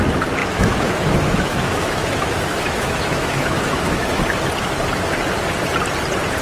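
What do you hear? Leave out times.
Steady rainfall mixed with running stream water.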